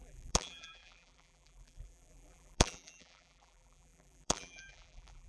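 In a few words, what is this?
pistol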